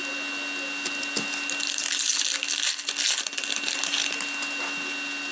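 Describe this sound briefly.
A foil trading-card pack being torn open and crinkled by hand.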